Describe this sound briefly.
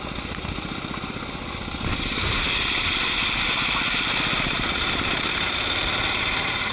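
Suzuki DR650's single-cylinder four-stroke engine running as the motorcycle rides through a shallow creek, with water splashing off the front wheel.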